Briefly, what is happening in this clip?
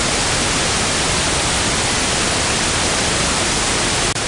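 Loud, steady white-noise static hiss, brightest in the high end.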